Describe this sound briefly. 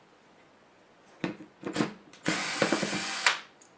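Light clicks and taps of small hand screwdrivers on a laptop's plastic case.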